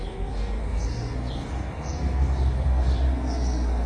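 Small birds chirping in short calls about twice a second over a steady low rumble. A cat gives a short meow right at the end.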